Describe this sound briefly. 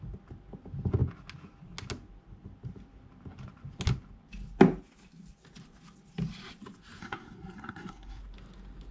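Hand tools and leather being handled on a workbench: scattered, irregular clicks, taps and light rustles.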